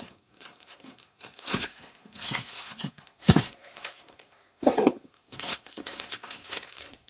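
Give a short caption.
Cardboard shipping box being unpacked by hand: flaps scraping, polystyrene foam packing blocks rubbing as they are pulled out, and plastic wrapping crinkling. The rustles and scrapes come in irregular bursts.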